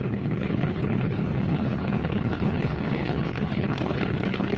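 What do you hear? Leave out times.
Ariane 5 rocket climbing after liftoff: its Vulcain main engine and two solid rocket boosters make a steady, heavy rumbling roar, strongest in the low range and with no breaks.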